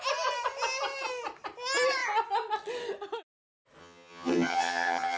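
Babies laughing in high-pitched belly laughs and giggles for about three and a half seconds. After a brief cut to silence, a single knock and steady held tones begin near the end.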